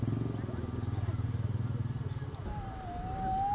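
An engine running steadily with an even, rapid pulse, which stops just under two and a half seconds in. Then a single drawn-out high tone, rising slightly in pitch and growing louder, runs through the last second.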